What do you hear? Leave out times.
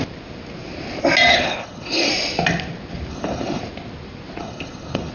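Steel wrenches clinking against metal while the fittings on a hydraulic chainsaw motor are loosened.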